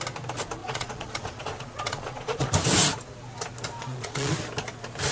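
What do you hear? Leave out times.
Plastic and metal parts of an opened Epson L3110 inkjet printer clicking and rattling as the mechanism is handled by hand.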